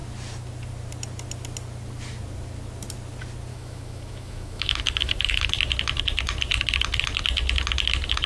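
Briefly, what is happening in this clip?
Fast typing on a Bakeneko60 60% mechanical keyboard with an aluminum plate, lubed and filmed Cherry Hyperglide Black linear switches, Cherry-profile keycaps and a polyfill case dampener.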